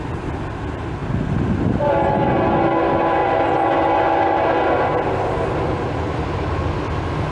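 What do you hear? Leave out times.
Approaching CSX freight train led by a GE AC4400CW diesel locomotive.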